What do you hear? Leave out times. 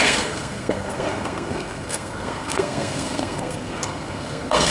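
A metal spoon scraping and clinking against a dish while scooping food.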